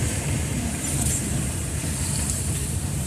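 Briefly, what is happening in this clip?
Steady low rumble of a car driving slowly on a wet street, heard from inside the cabin, mixed with the drone of standby power generators running along the street during a power outage.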